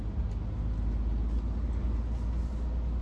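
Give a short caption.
Scania S500 truck running at road speed, a steady low engine-and-road drone.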